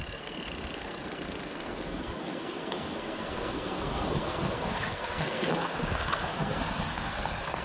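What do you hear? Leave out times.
Mountain bike ride on a rough trail.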